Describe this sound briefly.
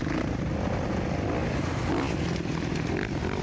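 Trail motorcycle engine running loud and steady while riding off-road.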